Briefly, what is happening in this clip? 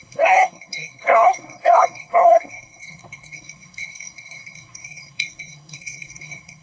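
Beagles baying while working a scent.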